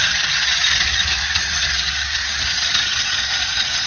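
Battery-powered toy steam locomotive running along plastic track, its small motor and gears making a steady whirring rattle.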